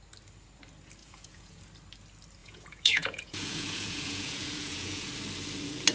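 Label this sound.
knife chopping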